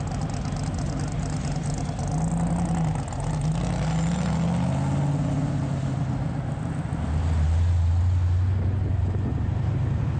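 V8 car engines running and revving as cars pull away, the engine note rising and falling, then settling into a deep, steady note that is loudest about seven and a half seconds in.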